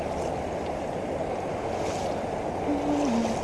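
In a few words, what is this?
dam spillway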